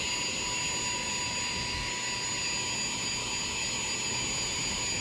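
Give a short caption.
Saker 3-in-1 cordless handheld mini vacuum cleaner running, a steady motor whine over a rush of sucked air.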